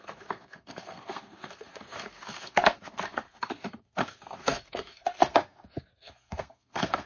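Cardboard packaging and a plastic bag being handled: irregular rustling, scraping and short taps as a card insert is lifted out and the bagged power adapter and antenna are moved.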